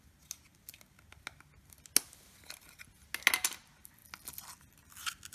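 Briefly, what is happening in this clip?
Clear, jelly-like putty being squeezed and poked between the fingers, with scattered sharp clicks and small pops.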